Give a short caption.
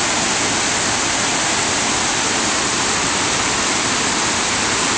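Water of a wide, low waterfall rushing over rock ledges: a steady, even rush that does not change.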